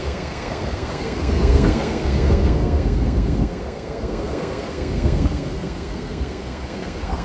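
New York City subway train arriving on an elevated track, its cars passing close by with a steady low rumble that swells loudest about one and a half to three and a half seconds in.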